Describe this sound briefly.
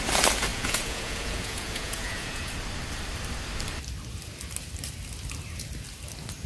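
Open wood fire crackling.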